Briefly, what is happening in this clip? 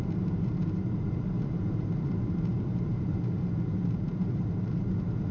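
Boeing 777-200ER cabin noise in flight: the steady rumble of the engines and airflow.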